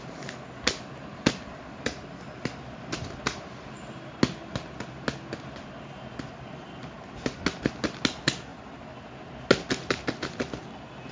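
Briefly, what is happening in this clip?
Blind-bag packaging crinkling and crackling as it is handled and opened by hand: irregular sharp crackles and clicks, coming in flurries.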